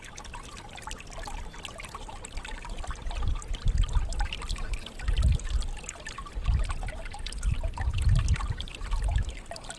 Horní Benešov, Česko - Flowing water